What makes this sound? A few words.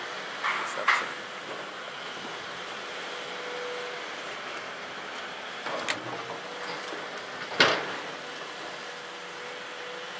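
vehicle horn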